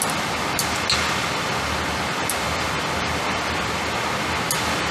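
A few faint computer mouse clicks over quiet room tone.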